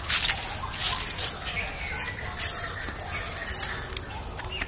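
Footsteps crunching on dry fallen leaves, a few crackles spaced irregularly in the first half, with faint bird calls in the background.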